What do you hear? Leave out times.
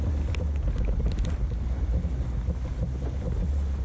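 Suzuki outboard motor running at a steady speed, pushing the inflatable boat along in a low even drone.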